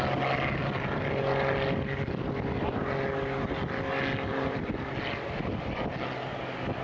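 Aerobatic propeller plane's piston engine and propeller droning through a diving manoeuvre, the pitch shifting up and down as it goes.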